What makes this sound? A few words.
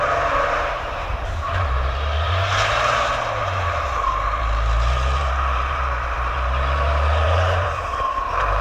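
truck engine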